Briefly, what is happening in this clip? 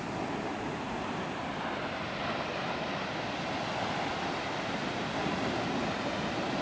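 Steady rush of falling water from Feather Falls, a tall waterfall plunging down a granite cliff, growing gradually louder.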